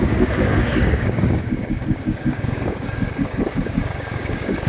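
Royal Enfield Classic 350's single-cylinder engine running steadily while the motorcycle rides along.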